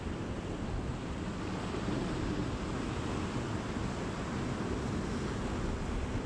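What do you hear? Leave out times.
Sea surf and wind buffeting the microphone.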